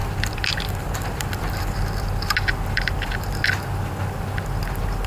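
A few scattered small clicks and crinkles of hands handling a light's plug connector while plugging it in, over a faint steady low hum.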